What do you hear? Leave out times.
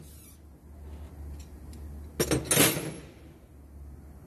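Steel open-end wrenches clinking against the metal top of a wheel alignment console.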